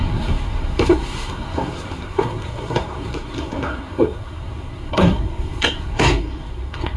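Jeep Wrangler JK's plastic front grille being pressed into place, its clips knocking and clicking against the bar in front of the radiator: a string of separate knocks, the two loudest about four and a half and five and a half seconds in.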